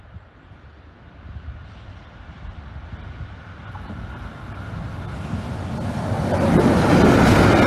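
Freight train of tank wagons hauled by an E494 electric locomotive approaching and passing. A rumble grows steadily over several seconds and becomes loud about six and a half seconds in as the locomotive and tank wagons go by, with the wheels clicking rapidly over the rail joints near the end.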